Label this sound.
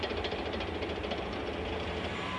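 road roller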